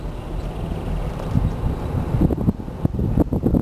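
Wind buffeting the microphone: a steady rush at first, then irregular low gusts from about one and a half seconds in.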